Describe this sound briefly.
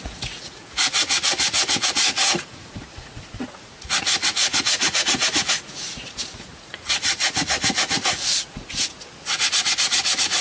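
A small ink-loaded sponge rubbed in rapid short strokes over the edges of cardstock, sponging ink onto the paper.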